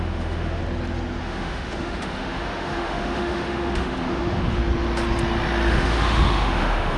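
A motor vehicle's engine running with a steady low hum, growing louder in the last couple of seconds as it comes closer.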